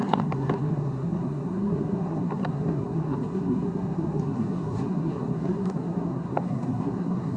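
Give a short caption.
Steady engine hum of an Airbus A330-300 taxiing at low thrust, heard inside the cabin.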